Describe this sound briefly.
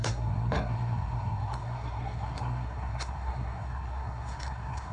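Hands squeezing and kneading purple glue slime just dosed with borax, giving scattered sticky clicks and pops over a steady low background hum.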